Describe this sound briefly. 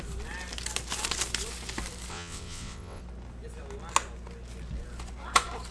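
A cardboard hobby box of Upper Deck Credentials hockey cards is opened and its foil card packs are lifted out and set down, with crinkling and rustling.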